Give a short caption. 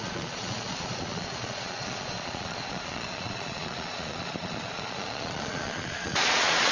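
Lockheed Martin F-35C's jet engine running, heard across several cut-together shots. First comes a high whine that bends slightly in pitch.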